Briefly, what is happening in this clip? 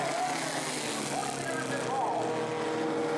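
Bomber-class stock car engines running past on the track, each engine note falling in pitch as a car goes by.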